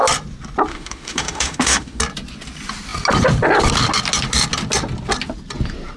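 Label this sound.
chicken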